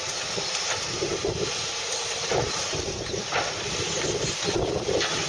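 Fiberpac 370B brash baler on a John Deere 1490D base machine at work: engine and hydraulics running steadily under load, with several sharp cracks of branches snapping as the crane pushes brash into the baler.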